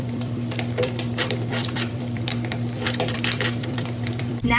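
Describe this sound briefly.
Glue-based slime mixture being stirred by hand in a plastic bowl: a run of irregular soft clicks and wet squishes, over a steady low hum.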